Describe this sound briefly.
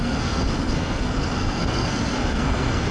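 Jet ski engine running steadily at speed, a constant hum over the rush of its wake.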